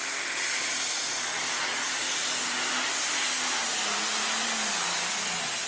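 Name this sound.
tractor engine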